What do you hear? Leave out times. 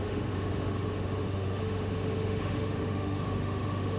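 Motorcycle engine running steadily while riding along a road.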